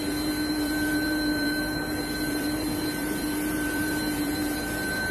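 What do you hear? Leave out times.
Steel-bar induction hardening and tempering line running: a steady machine drone with a constant low hum and a fainter, higher whine over it.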